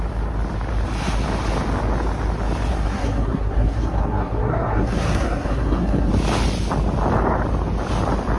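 Wind buffeting the microphone in gusts over the wash of waves, recorded from a small boat moving through choppy sea.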